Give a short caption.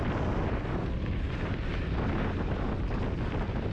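Steady wind rush buffeting the microphone of a camera on a mountain bike ridden on a cross-country trail, mixed with many short jolts and rattles as the bike bounces over rough ground.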